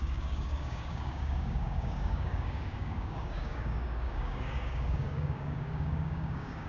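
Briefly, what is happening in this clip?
Road traffic on a town high street: cars running and passing, a steady street noise.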